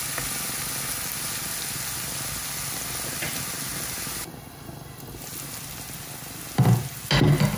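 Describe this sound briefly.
Chopped onion, tomato and ground spices sizzling in oil in a frying pan while a wooden spoon stirs and scrapes through them.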